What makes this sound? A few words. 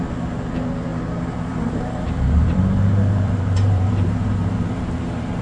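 motor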